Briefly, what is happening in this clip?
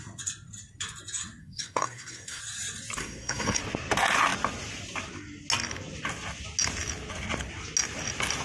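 Light metallic clinks and taps of hand tools against small bicycle hub parts.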